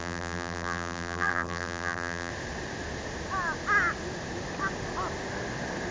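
Crows cawing in three short bouts of several harsh calls each, over a steady hiss of wind and surf.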